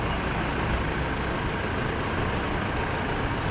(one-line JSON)
{"title": "Zhishan Rd., Taimali Township - Street corner", "date": "2014-09-05 10:58:00", "description": "Street corner, next to the convenience store, Parking\nZoom H2n MS +XY", "latitude": "22.61", "longitude": "121.01", "altitude": "15", "timezone": "Asia/Taipei"}